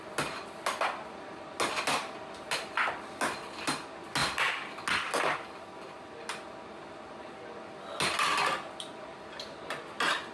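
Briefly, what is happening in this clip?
Air hockey puck clacking against plastic mallets and the table's rails during a rally.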